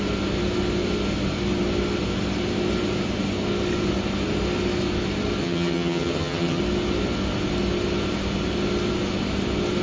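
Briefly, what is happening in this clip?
Milling machine running steadily with a drill bit in its spindle: an even, continuous hum.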